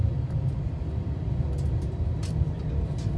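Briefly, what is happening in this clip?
Airbus A321 after landing, heard inside the cabin.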